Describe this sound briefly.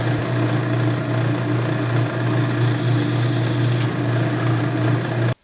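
Drill press running with a steady low hum as a Forstner bit bores a recess into a wooden knob blank, to seat a nut.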